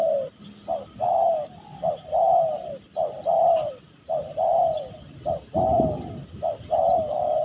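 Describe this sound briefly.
Spotted doves cooing, phrase after phrase in quick succession with hardly a pause.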